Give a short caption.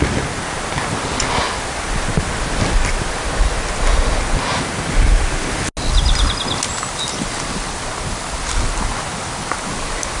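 Outdoor stream-bank ambience: wind buffeting the microphone in low gusts.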